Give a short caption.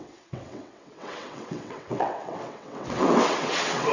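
Large sheet of vinyl flooring being lifted and handled: the stiff sheet rustles and flaps.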